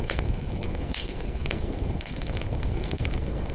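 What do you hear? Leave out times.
Wood fire crackling: irregular sharp pops, a couple of them louder than the rest, over a low steady rush.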